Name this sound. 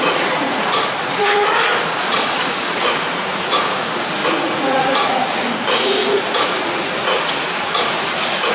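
footsteps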